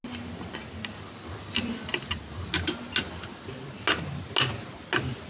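Small plastic Lego pieces clicking and tapping against Lego plates and bricks as they are picked up, moved and set down: about ten light, irregular clicks, starting about one and a half seconds in.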